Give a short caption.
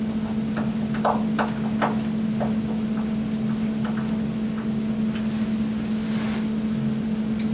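Scattered small clicks and knocks of metal angle brackets and small screws being handled and driven by hand with a Phillips screwdriver into a furniture shelf, over a steady hum.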